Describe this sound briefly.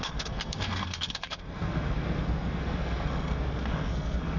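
Car engine and road noise heard from inside the cabin, a steady low hum.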